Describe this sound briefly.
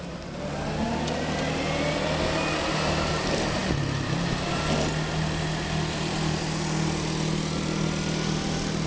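China Motor e-moving electric scooter with a Jordan V200 power system riding along, its electric drive giving a whine that rises in pitch several times as it speeds up, over steady wind and road noise.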